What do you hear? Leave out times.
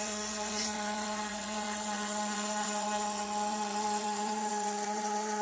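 A 4 kW water-cooled CNC router spindle running at a steady whine while a V-bit engraves a wooden sign, with the hiss of the cutting under it.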